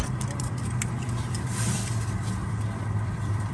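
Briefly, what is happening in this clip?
Airliner engine noise heard inside the cabin.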